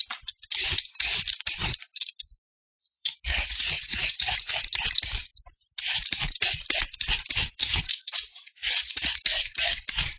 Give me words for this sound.
Sound effects > Objects / House appliances
carrot-peeling-slow-medium-fast
Carrot being peeled at three different speeds - slow, medium and fast. Recorded with Zoom H6 and SGH-6 Shotgun mic capsule.
carrot, kitchen, peeling, peeler